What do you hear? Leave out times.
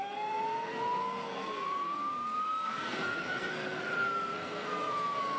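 Volvo FL290 fire engine's diesel engine running and revving as it pulls out.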